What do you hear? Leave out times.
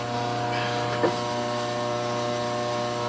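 Steady motor hum of running shop machinery, with light metal scraping as a tap is turned by hand into a part held in a lathe chuck.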